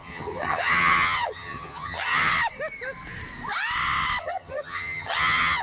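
Riders screaming on a fast-spinning amusement ride: loud screams about every second and a half, with shorter cries between them.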